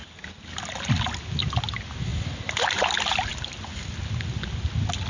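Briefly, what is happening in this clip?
Water sloshing and splashing while a gill net is handled and pulled through a pond.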